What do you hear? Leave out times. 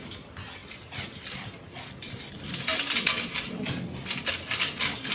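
Dogs scuffling in rough play, a dense run of clicks, scratches and rattles from claws and a wire dog crate.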